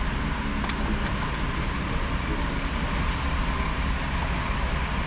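Car driving along a road: steady low rumble of engine and tyre noise, with one sharp click about half a second in.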